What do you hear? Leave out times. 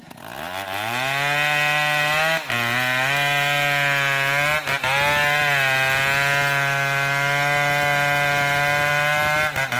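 Stihl chainsaw idling.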